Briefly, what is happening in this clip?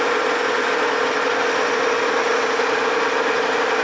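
Metal lathe running with a boring bar taking a very light finishing pass inside a gear blank's bore, sizing the hole for a press fit: a steady machine whine with one constant tone.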